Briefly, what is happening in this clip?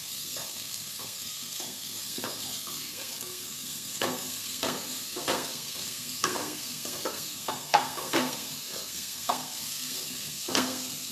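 Chopped shallots sizzling in sesame oil in a kadai with a steady hiss, stirred with a wooden spatula that knocks and scrapes against the pan at irregular intervals. The onions are being sautéed until their raw smell is gone.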